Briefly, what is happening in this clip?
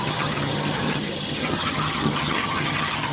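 Water running steadily into a bathtub from a Moen shower valve just rebuilt with a new 1225 cartridge, turned on to test it.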